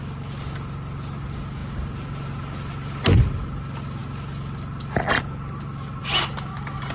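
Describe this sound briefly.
Scattered wooden knocks and taps as a straw-filled pallet wall panel is worked into place.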